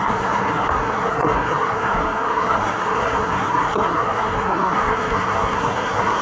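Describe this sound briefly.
Steady rush of flowing water.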